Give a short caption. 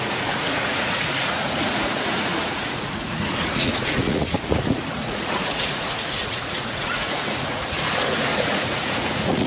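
Small sea waves breaking and washing over a pebble shore, in surges, with wind buffeting the microphone.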